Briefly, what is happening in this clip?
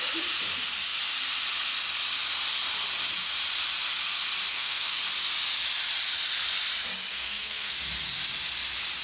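Portable steam autoclave venting steam through its lid valve, a steady loud hiss. The chamber's air is being purged with the steam.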